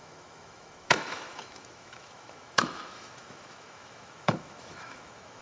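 Axe chopping into an upright standing block of wood, four sharp strikes a second or more apart, each with a short ringing tail. The axeman is cutting a springboard pocket into the block.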